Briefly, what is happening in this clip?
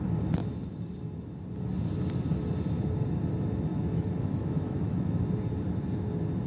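Steady cabin noise inside an Airbus A320 airliner on its approach descent: engine and airflow rushing with a steady low hum.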